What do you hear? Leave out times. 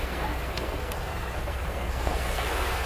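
Steady wind and water noise: a rush of wind buffeting the microphone with a low rumble, over the sound of the water.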